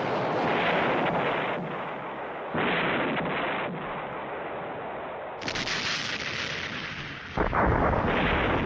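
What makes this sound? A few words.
explosion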